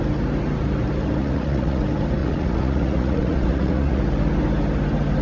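Steady low hum of a car running, engine and road noise heard from inside the cabin.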